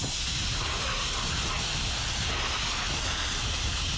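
High-pressure spray wand at a self-service car wash, spraying steadily: a loud, even hiss over a low rumble.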